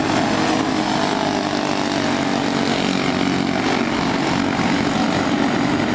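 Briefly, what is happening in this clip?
Several quarter midget race cars' small single-cylinder engines buzzing together in a continuous drone. Their pitch rises and falls as the cars lap the oval.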